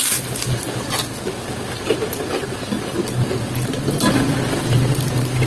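A person eating rice and fried salted fish by hand: a short, sharp noisy bite just after the start, then chewing and small wet clicks of fingers mixing rice on a plate. A steady low hum runs underneath.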